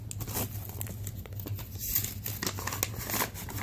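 A mailing package being handled and crinkled by hand: irregular crumpling and crackling of the packaging as it is checked for anything left inside.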